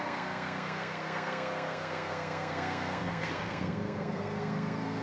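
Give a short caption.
Racing car's engine running on a chassis dynamometer, its pitch shifting as it revs.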